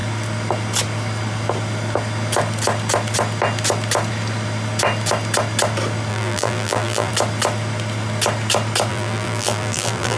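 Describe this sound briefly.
A chef's knife slicing a green onion (Korean daepa) on a plastic cutting board.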